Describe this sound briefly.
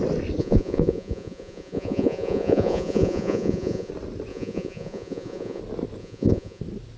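A snowskate and boots on hard-packed, below-freezing snow heard from close to the surface: low scraping and rumbling.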